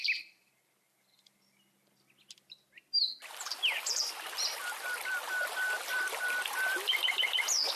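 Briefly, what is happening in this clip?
Forest birds calling.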